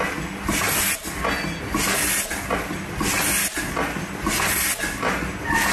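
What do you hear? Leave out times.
Paper lid making machine running: rhythmic mechanical clatter over a steady hum.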